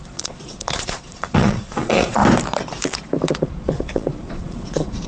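Crinkling, crackling and sharp little clicks of hands working materials onto a paper mache armature, in irregular bursts and loudest about two seconds in.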